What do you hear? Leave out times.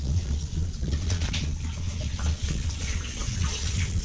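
Water gushing and splashing from the pump-fed spray outlet of a boat's livewell into the well, with a steady low rumble underneath.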